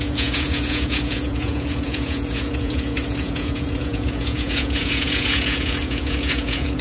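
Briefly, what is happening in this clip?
Fine Himalayan pink salt being shaken from a shaker.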